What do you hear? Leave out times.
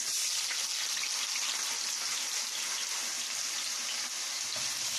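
Kitchen tap running into a sink while a pan is washed, with a few sharp knocks of dishes.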